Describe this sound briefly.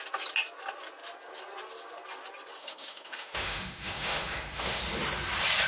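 A flat trowel scraping and smoothing a bed of crumbly sand-cement mortar for a floor tile.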